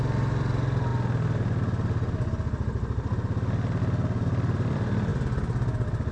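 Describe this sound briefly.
Quad bike engine running as it rides along a gravel track, its pitch rising and falling with the throttle.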